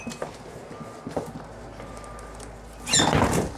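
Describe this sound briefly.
Pet rats scrabbling on a wooden floor, with light pattering and small clicks throughout.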